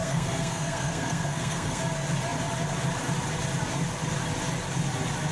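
Indoor wheel-on bike trainer whirring steadily under a road bike's rear tyre as the rider pedals at an even cadence, with a steady hum and hiss.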